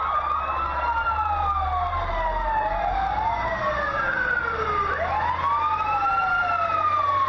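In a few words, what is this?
siren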